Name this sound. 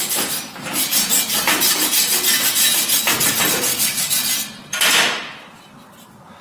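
wire brush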